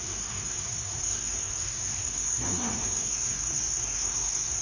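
A steady, high-pitched insect drone.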